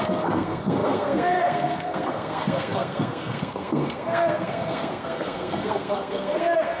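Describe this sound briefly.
Indistinct voices of spectators and players calling out, echoing in an indoor ice rink, with scattered clacks of sticks and puck on the ice.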